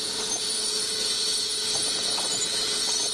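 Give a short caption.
Steady engine noise with a constant high-pitched whine, unchanging throughout.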